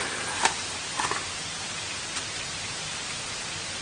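A few faint soft clicks and handling sounds as the lid of a plastic wafer carrier is lifted off and a silicon wafer taken out, over low room tone.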